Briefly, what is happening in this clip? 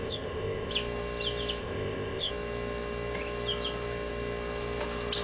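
17-day-old Barred Rock chicks peeping: short, high chirps scattered irregularly, a few louder than the rest, over a steady hum.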